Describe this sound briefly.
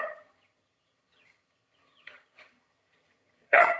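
A dog barking in short runs.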